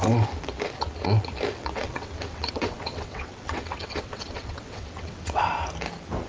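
Close-miked bites and chewing of a battered, deep-fried crispy mushroom: two loud crunches within the first second and a half, then steady small chewing clicks. A short breathy sound comes near the end.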